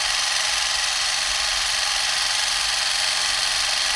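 Steady, thin whirring hiss of a vintage cine film camera running while filming.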